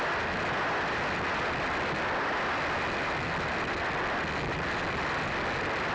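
Loud, steady rush of airflow and propeller noise picked up by the onboard camera of a ParkZone T-28 electric RC plane in flight, with a faint low motor hum underneath.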